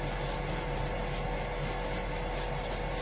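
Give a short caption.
Sanding of the engine-room bilge surface in preparation for topcoat.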